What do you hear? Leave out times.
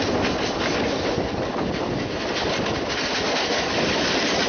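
Mumbai suburban electric multiple units running side by side, heard from the open doorway of one.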